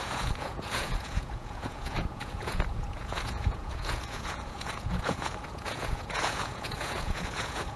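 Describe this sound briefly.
Footsteps walking through a thick layer of dry fallen leaves, a steady run of short rustles at walking pace.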